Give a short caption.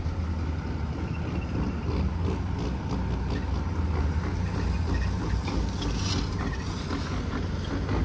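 Heavy diesel truck engine running with a steady low drone. A faint high whine rises and falls now and then, and there are a few short clicks and knocks.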